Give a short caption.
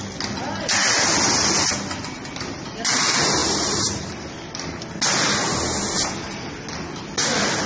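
Facial tissue soft-pack packaging machine running in a steady cycle.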